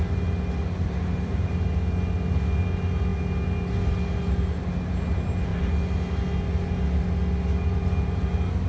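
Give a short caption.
BNSF double-stack intermodal freight train rolling past, its container cars' wheels on the rails making a steady low rumble with a few steady tones riding over it.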